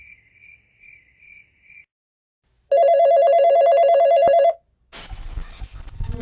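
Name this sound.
telephone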